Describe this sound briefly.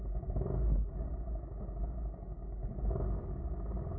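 Motorcycle engine idling steadily.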